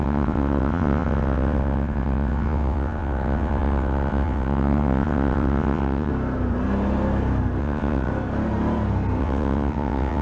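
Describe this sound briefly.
Can-Am Outlander 1000 XT-P quad's V-twin engine running under way, its pitch rising and falling as the throttle opens and closes.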